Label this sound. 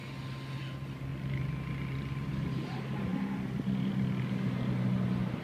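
car engine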